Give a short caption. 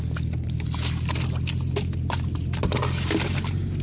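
Live prawns and small fish rustle and flick against a plastic crate as a hand stirs through them.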